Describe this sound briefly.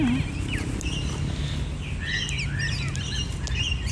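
Outdoor birdsong: a mix of short chirps and whistles from several birds, with scattered sharp clicks.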